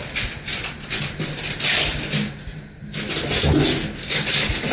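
Crinkle ball crackling and rustling in a bathtub as a kitten bats and chases it, in irregular spurts with a short lull about three seconds in.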